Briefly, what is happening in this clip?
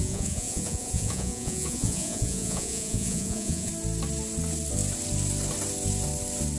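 Chopped onion and diced carrots sizzling in oil in a nonstick frying pan, stirred with a plastic spatula that scrapes and taps against the pan.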